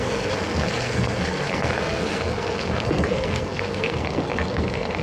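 Food frying in hot oil: a steady sizzle with many small crackles and pops.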